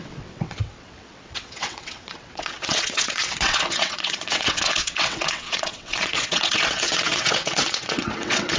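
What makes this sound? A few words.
foil wrapper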